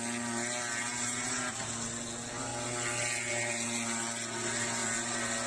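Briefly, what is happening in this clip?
MotoGP racing motorcycles running at high revs on the circuit, several engine notes overlapping and shifting in pitch.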